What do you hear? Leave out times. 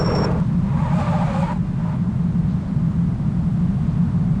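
Steady low rumble, with several brief higher-pitched sounds over it.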